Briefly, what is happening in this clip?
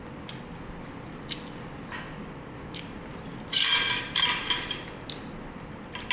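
Table sounds of a meal: utensils and food knocking and scraping on plates.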